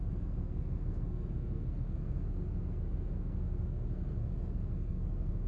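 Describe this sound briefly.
Steady low drone of a ship's running machinery.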